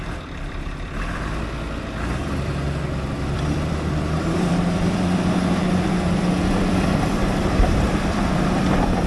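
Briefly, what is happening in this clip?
Heavy-equipment diesel engine running, its speed rising and falling a few times.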